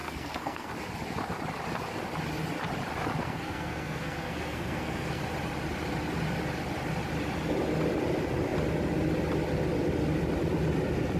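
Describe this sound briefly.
Gale wind buffeting the microphone over the steady low drone of ship's diesel engines.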